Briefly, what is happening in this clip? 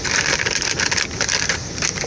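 Water running and pouring with splashes and a few light knocks, in several short edited segments.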